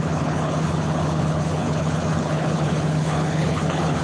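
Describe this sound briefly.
Tracked rice combine harvester (BIMO 102) running steadily while it cuts and threshes standing rice: a constant engine hum under mechanical noise, growing louder as the machine comes closer.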